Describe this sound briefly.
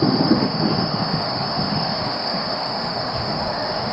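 Distant single-engine propeller plane running faintly on the runway.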